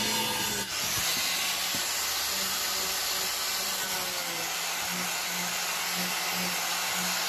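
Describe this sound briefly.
Bosch angle grinder fitted with a sanding disc, running and sanding pine boards with a steady, loud whine.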